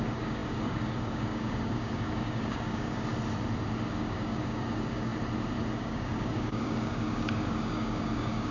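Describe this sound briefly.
Steady low hum of idling vehicle engines, even throughout.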